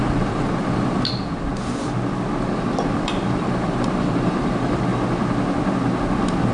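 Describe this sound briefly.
Steady background hum.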